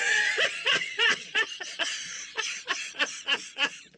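A man's mocking laugh: a run of short 'ha' pulses, about three a second, fading out toward the end.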